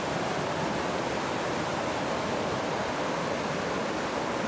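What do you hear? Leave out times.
Forest stream rushing over rocks in small cascades: a loud, steady rush of white water.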